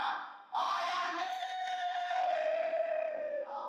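Saman dancers' voices chanting loudly in unison: a short call, a brief break, then one long held call that stops near the end, followed by another short call.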